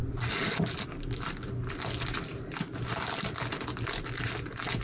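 Irregular crinkling and rustling from rummaging through a box of rickrack trim.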